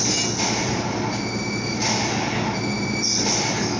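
Dog howling in a series of long, high notes with short breaks between them.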